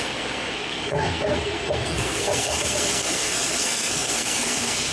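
A few light knocks and clicks of kitchen items being handled, then a steady high hiss for about three seconds that stops near the end.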